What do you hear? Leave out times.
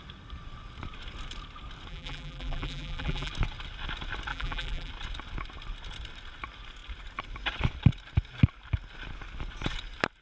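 Mountain bike rolling fast down a gravel and dirt trail: continuous tyre noise over loose ground with wind rumble, and the bike rattling and clattering, with a few sharp knocks over bumps.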